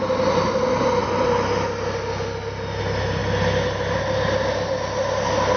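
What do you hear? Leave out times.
Merlin turbine engine of a model MiG-29 jet running as the model taxis.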